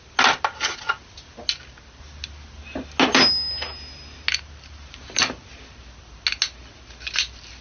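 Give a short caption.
Small metal parts of a combination plane (cams, nuts and fittings) clicking and clinking against each other and the plane body as they are handled and fitted, in about a dozen irregular knocks.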